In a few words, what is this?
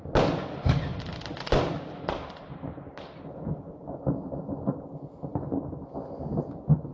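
fireworks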